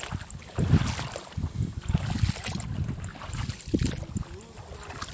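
Footsteps wading through shallow muddy floodwater, sloshing about twice a second.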